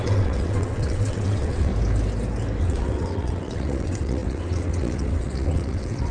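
Water pouring from a plastic watering can's rose spout onto the soil of a freshly potted plant, a steady splashing trickle of deep watering, with a low steady rumble underneath.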